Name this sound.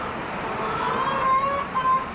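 chicken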